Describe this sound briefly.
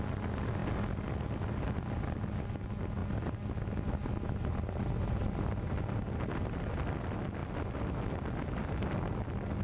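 DJI Phantom quadcopter's four electric motors and propellers buzzing steadily in flight, with wind rumbling on the microphone of the GoPro mounted on it.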